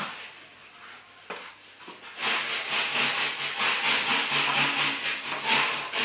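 Steel plastering trowel scraping wet plaster across a chimney breast wall in repeated strokes, starting about two and a half seconds in. Before that, a couple of knocks as the trowel loads plaster from a bucket onto the hawk.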